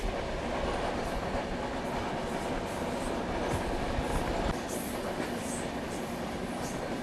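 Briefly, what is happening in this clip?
Shramjeevi Express passenger train running at speed, heard from aboard.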